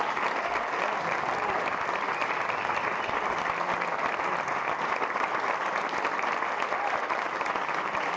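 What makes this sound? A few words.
applause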